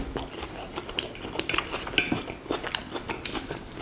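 Close-up chewing and crunching of iceberg lettuce salad, with a metal fork clinking and scraping on the plate as it spears more leaves. Short crackly crunches and clicks come irregularly, the sharpest about two seconds in.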